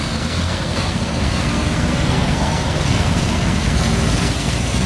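Street traffic with motor scooter engines running, a steady mix of engine hum and road noise.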